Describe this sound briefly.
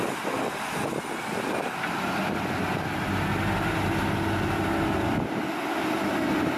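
Diesel engines of a DISD SD300N wheel loader and a dump truck running under load while moving and tipping sand.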